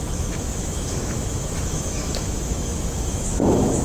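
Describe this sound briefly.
Crickets chirring steadily over low background noise, with a few faint clicks.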